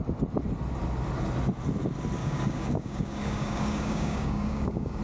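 Cargo truck's engine running and road noise heard from inside the cab while driving, with scattered short clicks and knocks; a steady low engine tone settles in about two and a half seconds in.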